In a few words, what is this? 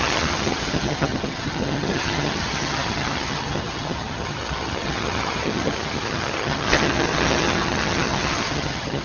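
ocean waves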